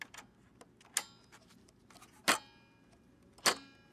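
Sharp metallic clicks and clacks, about four spaced roughly a second apart, from the small reel-to-reel tape recorder's lever and head mechanism being handled.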